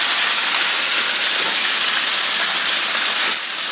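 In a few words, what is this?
frying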